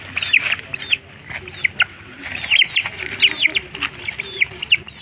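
Young Parrot Beak Aseel chickens peeping as they feed: many short, high peeps, each falling in pitch, several a second throughout.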